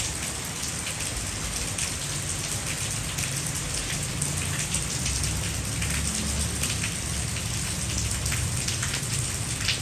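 Steady rainfall, with many individual raindrops ticking sharply close by.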